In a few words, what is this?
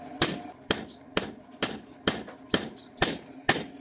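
hammer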